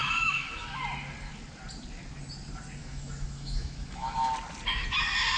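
Short bird calls and faint distant voices over a steady low hum.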